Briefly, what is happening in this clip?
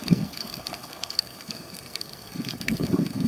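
Underwater sound picked up by a snorkeller's camera: constant faint crackling clicks and a steady high whine.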